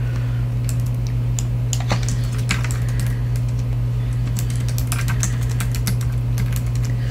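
Computer keyboard typing: scattered soft key clicks over a steady low electrical hum.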